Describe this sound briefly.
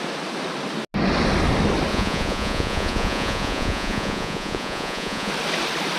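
Sea washing and breaking around the iron legs of a pier, mixed with wind buffeting the microphone.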